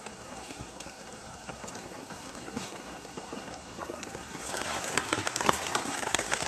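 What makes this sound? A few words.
rain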